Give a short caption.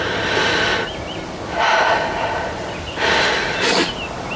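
A woman crying: about five sobbing breaths and gasps.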